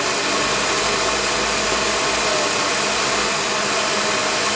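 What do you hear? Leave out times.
Caterpillar D6K crawler dozer's diesel engine working under load.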